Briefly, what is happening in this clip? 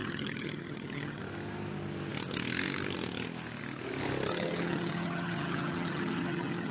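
Quad bike (ATV) engines revving and labouring on an off-road course, the engine note rising and falling again and again as the throttle is worked.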